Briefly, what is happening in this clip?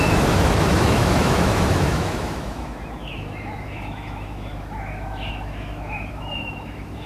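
Spring water rushing steadily through a shallow stone wash basin, loud and even, with birds chirping over it.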